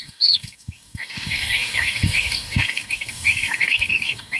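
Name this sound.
turkey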